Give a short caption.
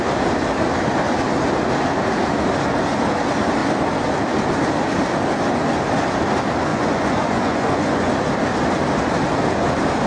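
Freight train of open wagons, hauled by a ZSSKC class 131 twin-section electric locomotive, rolling through at speed.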